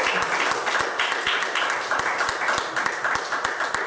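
A small audience applauding, with dense, steady hand-clapping.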